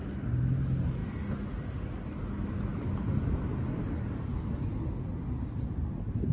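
Road traffic passing on a street: car engines humming with tyre noise, swelling about half a second in.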